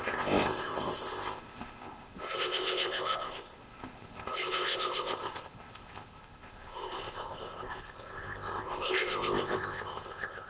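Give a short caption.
Horse whinnying repeatedly.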